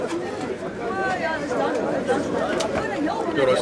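Spectators' voices overlapping in chatter, with no single clear speaker.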